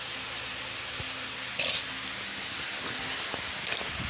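Steady background hiss, with one short breathy burst about two seconds in and a few faint ticks near the end.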